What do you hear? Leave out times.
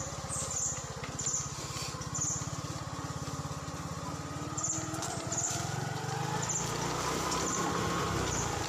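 Motorcycle engine running as it is ridden over a rough dirt track, its revs rising and falling, with scattered knocks and clicks from the bumps.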